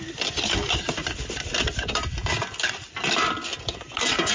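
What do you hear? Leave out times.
Dishes being washed by hand: a sponge scrubbing a stainless steel tray and cups being washed in a basin of soapy water, with irregular scrapes, splashes and light clinks.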